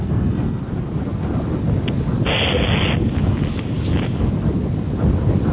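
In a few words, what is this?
wind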